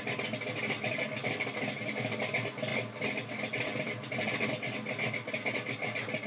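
A car engine running steadily, its level rising and falling a little.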